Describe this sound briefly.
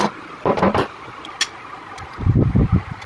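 Plastic and metal parts of a toy scale-model car clicking and knocking as they are handled and fitted together.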